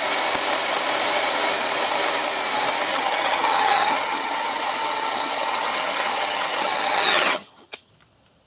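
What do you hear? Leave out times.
Oregon 40V battery chainsaw's electric motor running with a high steady whine, the pitch sagging slightly now and then as the chain works through a log.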